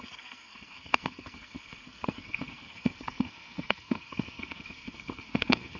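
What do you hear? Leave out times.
Mountain bike rattling over a rough dirt trail.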